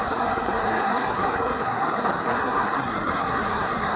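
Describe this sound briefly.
Firefighting helicopter running steadily close to the ground, a continuous engine drone with steady whining tones from the turbine and rotor.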